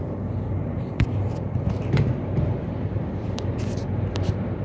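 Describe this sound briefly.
Handling noise from a phone being moved against clothing: fabric rubbing and scraping on the microphone, with a few sharp clicks.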